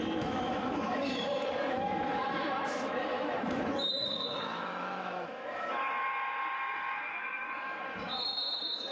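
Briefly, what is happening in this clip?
Basketball game in a gymnasium: the ball bouncing on the hardwood with sneaker squeaks and players' voices echoing in the hall.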